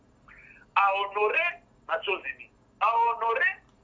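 Speech only: a voice speaking in three short phrases with pauses between them, with the thin, narrow sound of a telephone line.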